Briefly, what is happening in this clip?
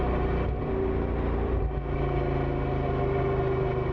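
BMW E39 M5's 4.9-litre V8 through a Dinan exhaust, heard at the tailpipe while driving.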